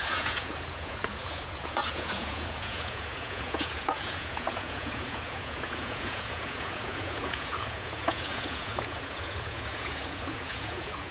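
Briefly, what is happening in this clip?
Wooden spatula tossing a wet salad in a stainless steel pan, with sharp clacks against the metal now and then, about seven in all. Behind it a steady, high-pitched drone of insects.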